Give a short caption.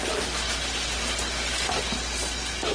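A hand shifts fried potato wedges about on a paper towel, giving soft rustles and a few light taps, over a steady faint crackling hiss.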